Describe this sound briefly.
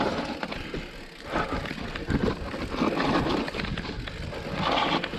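Mountain bike descending a very steep, loose dirt trail: tyres rolling and sliding over dirt and rock, with irregular rattles and knocks from the bike over bumps.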